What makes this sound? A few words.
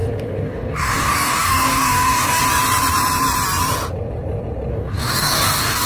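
RC excavator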